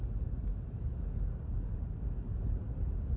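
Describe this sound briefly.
Steady low road and engine rumble of a car being driven, heard from inside the cabin.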